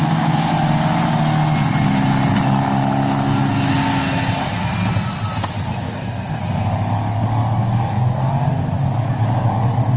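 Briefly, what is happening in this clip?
Racing cars' engines running at high revs as they pass on a wet circuit, the note stepping up and down through gear changes, over a steady hiss of tyre spray.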